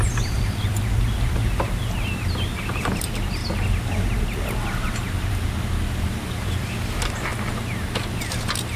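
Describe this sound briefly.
Scattered small clicks and rattles from a nylon safety strap and its metal clip being handled and fastened around an e-bike's rear frame, over a steady low background rumble with a few faint bird chirps.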